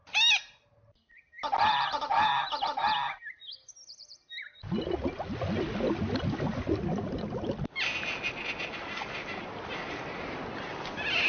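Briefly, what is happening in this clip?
A string of different short animal-sound clips, mostly birds calling and chirping.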